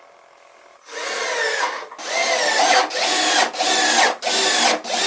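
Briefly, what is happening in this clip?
Cordless drill driving screws into an MDF sled, run in many short trigger bursts, each with a motor whine that rises and falls. Before the bursts there is a longer stretch of steady hiss.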